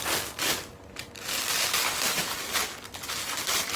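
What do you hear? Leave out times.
Clear plastic clothing bags crinkling and rustling in irregular bursts as a garment is pulled out and handled.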